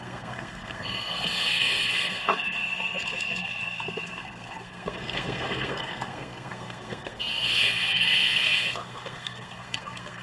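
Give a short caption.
Scuba diver breathing through a regulator underwater.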